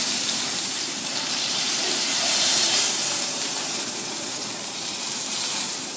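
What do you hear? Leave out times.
Pieces of red cornetfish fillet sizzling as they pan-fry in oil in a black skillet.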